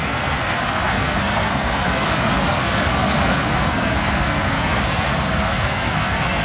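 VW Amarok pickup driving through floodwater, heard from a distance: a steady rush of splashing water over a low engine rumble, with wind on the microphone.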